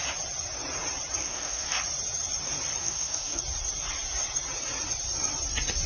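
Open-air ambience: a steady high hiss with an uneven low rumble of wind on the microphone, and a few faint soft rustles.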